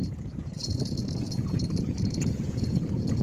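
Wind buffeting the microphone on an open boat: a loud, irregular low rumble with no steady pitch.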